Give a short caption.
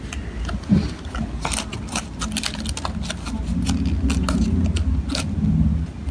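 Paper being handled and folded by fingers: soft rustling and crinkling of paper strips and petals, broken by many small sharp crackles and clicks as the paper is creased.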